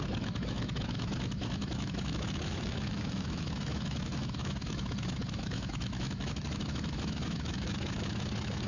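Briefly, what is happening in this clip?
Radial engine of a tractor-pulling tractor running steadily, just after start-up, with a loud low exhaust note.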